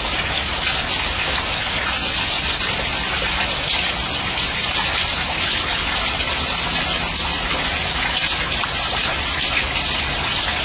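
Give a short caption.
Rain falling steadily, a constant hiss of water with scattered louder drop hits.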